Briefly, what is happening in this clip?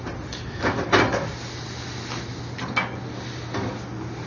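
A few knocks and clatters of a metal balcony railing being handled.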